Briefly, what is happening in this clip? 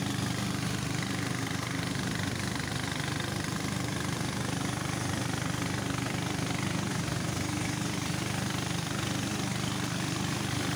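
Motorboat engine running steadily as the boat travels upriver, with water rushing and splashing past the hull.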